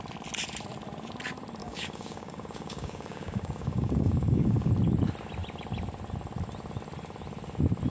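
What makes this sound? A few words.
wind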